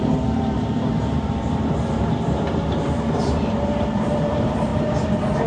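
Kawasaki C151 metro train running on the rails, heard from inside the car, as it pulls away from the station. A steady motor whine sits over the rumble of wheels on the track and rises slowly in pitch as the train gathers speed.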